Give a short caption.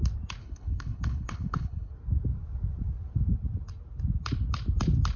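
Sharp clicks of fingers tapping a small plastic container held upside down to knock the dirt out: a run of about six quick taps.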